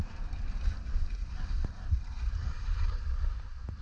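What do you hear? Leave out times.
Gusting wind rumbling on the microphone of a skier moving downhill, with the uneven hiss and scrape of skis over hard, chopped-up snow.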